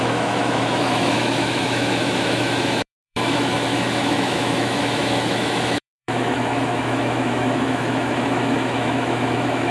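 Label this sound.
fan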